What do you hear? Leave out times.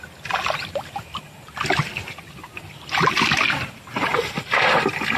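Splashing and sloshing in the shallow, muddy water of a drained rice-field canal, in irregular bursts, as fish are caught by hand.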